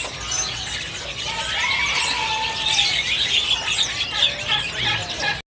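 Many caged birds of mixed species chirping, whistling and calling over one another in short overlapping calls. The sound cuts off abruptly shortly before the end.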